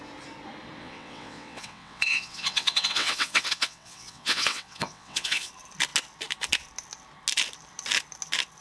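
Wooden chopsticks stirring in a glass mixing bowl, clacking and tapping against the glass in a fast, irregular run of clicks as chopped tomato is mixed into egg and avocado. The clicking starts about one and a half seconds in and stops shortly before the end.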